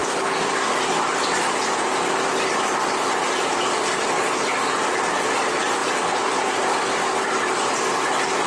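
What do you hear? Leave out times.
Steady, even rushing background noise.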